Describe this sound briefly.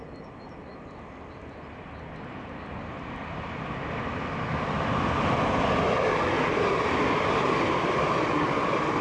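Dutch NS VIRM double-deck electric intercity train approaching at speed and passing close by.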